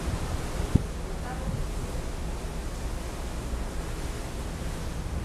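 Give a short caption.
Wind buffeting the microphone, a low rumble over the steady rush of the sea, on an open ship's deck.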